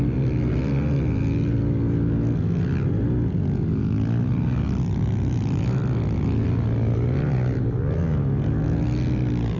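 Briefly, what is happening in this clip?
Honda CRF110F pit bike's small single-cylinder four-stroke engine being ridden hard, its pitch climbing and dropping again and again as the throttle is opened and closed and the gears change, with wind rush on the microphone.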